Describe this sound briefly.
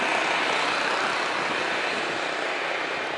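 Boeing 737 jet engines running on the runway: a steady, loud rush of jet noise.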